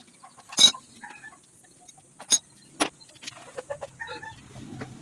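Chickens clucking now and then, amid a few sharp clicks and knocks, the loudest about half a second in.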